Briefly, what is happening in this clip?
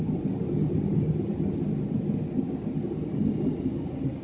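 Boeing 777 engines at idle, heard inside the passenger cabin as a steady low rumble.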